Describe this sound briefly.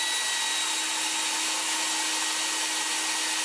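Shop vac motor running with a steady whine and air rush, its hose held to a Lego four-cylinder engine to drive it on air.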